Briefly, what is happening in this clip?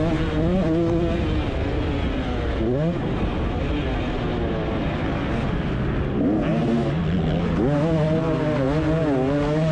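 2024 KTM SX 250 two-stroke motocross engine revving hard and falling off again and again as the rider works through the gears and corners.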